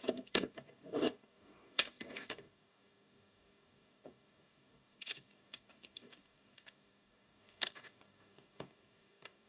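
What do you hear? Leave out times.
Metal hand tools (pliers and tweezers) clicking and tapping against turret lugs, component leads and the board while resistors are fitted onto a tube amp turret board: irregular clusters of sharp clicks separated by short pauses.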